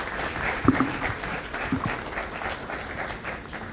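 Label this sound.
applause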